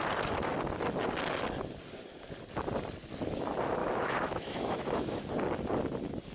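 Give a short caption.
Wind buffeting the microphone of a snowboarder riding down through powder, mixed with the hiss of the board sliding and spraying snow.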